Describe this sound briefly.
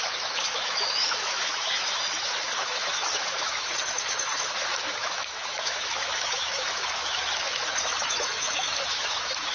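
Shallow rocky creek running over stones, a steady rush of water, with short high bird chirps now and then.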